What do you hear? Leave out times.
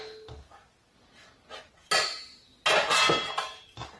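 Thin galvanized steel panels and brackets of a raised garden bed kit being handled, set down on a wooden workbench and fitted together: repeated metallic clanks, rattles and scrapes, some with a brief ringing note.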